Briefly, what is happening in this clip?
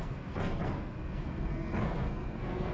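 Moscow metro train at a station.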